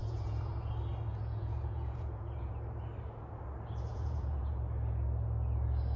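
Several short bird calls and trills, coming and going, over a steady low rumble.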